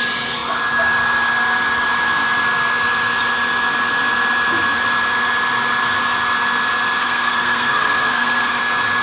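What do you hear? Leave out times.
Hair dryer blowing steadily, with a constant whine over its airflow noise.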